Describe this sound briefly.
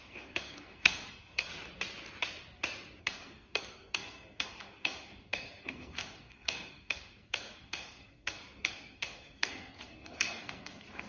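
Open palm patting a scrunched-up paper ball up into the air again and again.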